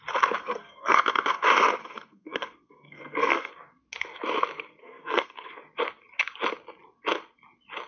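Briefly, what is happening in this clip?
Ice blocks coated in matcha green tea powder being bitten and chewed: irregular crisp crunches and crackles.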